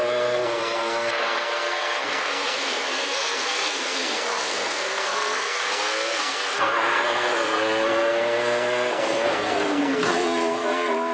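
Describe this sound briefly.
Wolf GB08 Thunder sports-prototype race car's engine revving hard under full throttle, its pitch climbing and dropping with each gear change as it passes. The sound jumps abruptly several times where separate passes are cut together.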